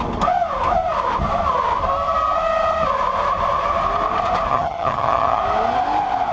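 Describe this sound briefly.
Nissan Skyline R34 drift car heard from inside the cabin: the engine revs hard and is held high for long stretches while the tyres skid and squeal, its pitch dropping and climbing again several times between slides.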